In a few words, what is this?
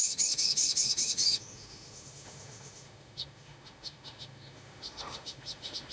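sunbird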